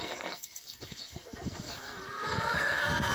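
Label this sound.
chicken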